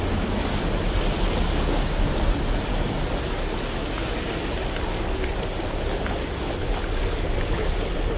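Inboard engine of a Venetian water-taxi motorboat running low and steady as the boat comes slowly down the canal and draws alongside, with its wake water sloshing.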